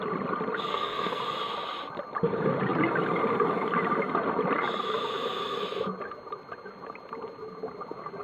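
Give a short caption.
Scuba diver breathing underwater through a regulator: a short hiss on each inhale.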